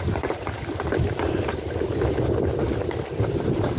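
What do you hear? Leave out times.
Lake water lapping and splashing against the shore in many small irregular splashes.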